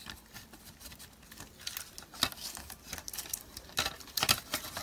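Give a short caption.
Clicks, taps and rustling of hard plastic as a monitor's main circuit board is worked out of its black plastic holder.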